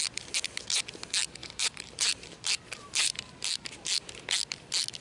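Short scraping strokes, about two to three a second, from a hand tool turning the screws of an aluminium clamp-type garden hose mender to tighten it onto the hose.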